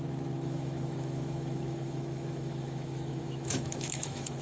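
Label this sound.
fishing reel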